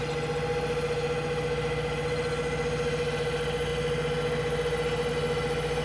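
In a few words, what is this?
boat engine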